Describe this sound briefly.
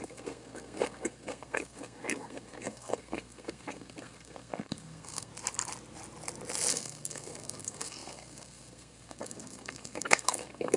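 Biting and chewing a crusty chocolate-filled ring bread.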